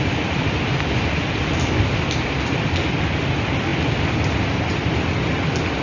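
Steady rain: an even hiss with a few sharper drop ticks now and then.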